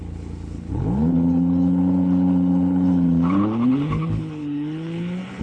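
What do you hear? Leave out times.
Maserati MC20's twin-turbo V6 idling.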